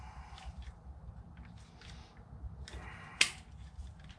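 Hands working C-clamps on a four-piston brake caliper while pushing its pistons back into their bores: scattered small clicks and rustles, with one sharp click about three and a half seconds in.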